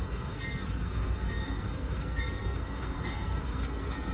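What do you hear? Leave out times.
CSX diesel freight locomotives rumbling past at street level.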